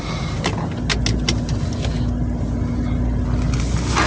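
Car engine running, heard inside the cabin as a steady low hum that strengthens about a second in, with a few sharp clicks in the first second and a half.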